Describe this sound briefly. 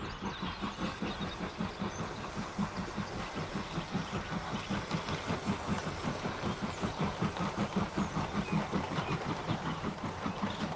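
OO gauge model train (Sonic Models LNER A5 tank locomotive hauling teak coaches) running on the layout track: a fast, even clicking of wheels over the rail joints, growing louder as the train comes closer.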